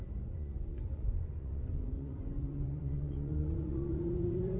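Mercedes-AMG C43's engine and exhaust pulling away gently, the note climbing slowly in pitch and growing louder, heard from inside the cabin.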